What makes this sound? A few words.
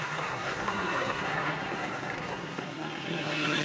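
jeep engine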